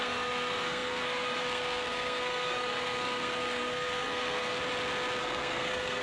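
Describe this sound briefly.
Model airplane's motor and propeller running at a steady pitch, heard loud and distorted from a camera on the plane, over a rush of airflow noise.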